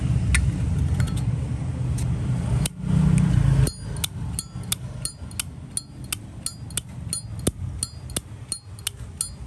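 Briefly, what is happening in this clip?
Zippo windproof lighter lid flicked open and snapped shut over and over.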